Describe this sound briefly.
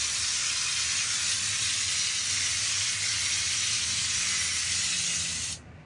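Compressed-air spray gun with the liner bottle fitted, hissing as it sprays Raptor truck bed liner.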